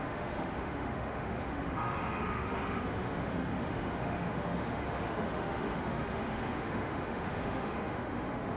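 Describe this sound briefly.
Steady distant rumble of airport and road traffic.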